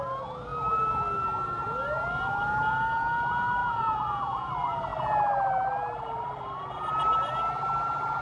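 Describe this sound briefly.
Several emergency-vehicle sirens sounding together.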